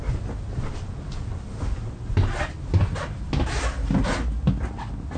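A run of irregular knocks, clicks and thumps inside the motorhome, the loudest low thumps about halfway through, over a steady low rumble.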